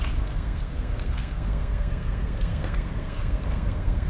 Niehler Hafen, Cologne, Germany - harbour, evening ambience
harbour Köln-Niehl, at water level, small waves hitting the body of a ship. a cricket. distant sounds of harbour work. heavy drones of a cargo train passing above me. quiet squeaking from the ship as it moves in the light breeze.
(Sony PCM D50, DPA4060)